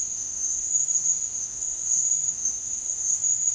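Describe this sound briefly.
Night insect chorus: a steady, high-pitched trill of crickets.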